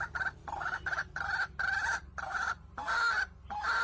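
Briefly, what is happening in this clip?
White-breasted waterhen calling loudly.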